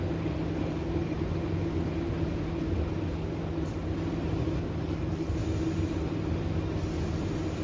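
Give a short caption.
New York subway shuttle train running, heard from inside the car: a steady rumble with a held hum and whine.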